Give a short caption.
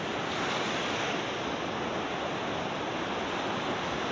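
Steady rushing of ocean surf with some wind, swelling and easing slightly.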